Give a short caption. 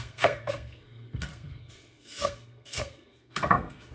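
Chef's knife chopping lettuce on a wooden cutting board: a run of irregular chops.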